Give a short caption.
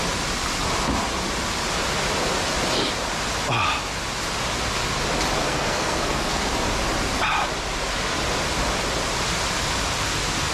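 Steady hiss of a pressure-washer wand spraying water onto a truck, with a few short sharp sounds over it.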